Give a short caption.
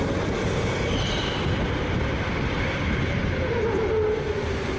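Electric go-kart motor whining.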